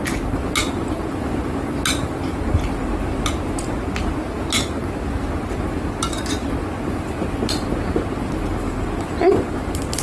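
Metal spoon clicking and scraping in a plastic bowl as spicy potato filling is scooped into pani puri shells, a handful of separate small clicks with a tight cluster near the end. A child's short vocal sound comes shortly before the end, the loudest moment.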